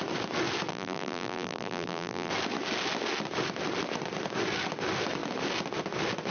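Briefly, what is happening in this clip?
Fireworks display going off in a continuous, rapid barrage: many aerial shells and crackling comets bursting at once, a dense run of bangs and crackles with no pause.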